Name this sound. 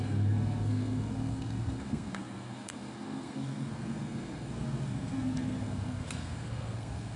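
engine, golf shot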